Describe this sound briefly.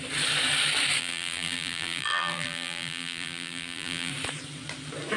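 Potato sticks frying in oil in an aluminium kadhai.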